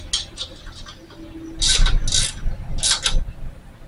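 Hand wrench working a bolt on a car engine: a few light metal clicks, then a handful of louder rasping metal-on-metal strokes as the fastener is tightened.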